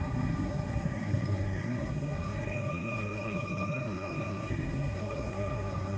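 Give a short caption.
Helicopter in flight heard from inside the cabin: engine and rotor running steadily, a constant hum with several high whining tones.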